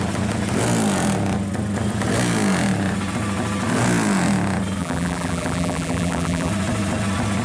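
Drag-race motorcycle engine running through a racing exhaust. It is revved in short bursts about three times, then settles to a steady idle about four and a half seconds in.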